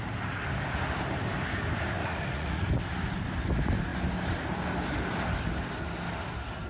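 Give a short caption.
Jet airliner engines at takeoff power during the takeoff roll.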